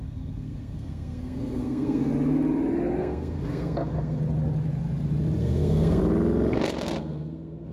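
Dodge Charger Widebody's V8 engine running at idle, then revving as the car pulls away from the curb. It rises in pitch twice, loudest on the second pull, then fades as the car drives off.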